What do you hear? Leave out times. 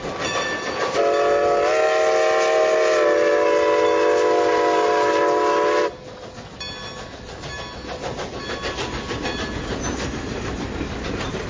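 Steam locomotive's chime whistle sounding three long multi-note blasts with a brief toot before the last, the long-long-short-long grade-crossing signal, as the engine works past with its train.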